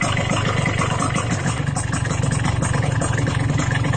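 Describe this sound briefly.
Yamaha RX-King's two-stroke single-cylinder engine idling with a fast, even popping beat, freshly run after a cylinder rebore with a new liner.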